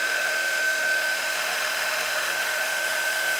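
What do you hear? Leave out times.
Handheld craft heat tool blowing steadily with a high, constant whine while it dries wet fabric ink on a T-shirt.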